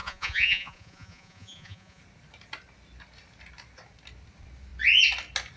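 A dog chewing and licking at a crinkly plastic snack wrapper, with scattered small clicks and crackles. Twice a short chirp rises and falls, about half a second in and again near the end.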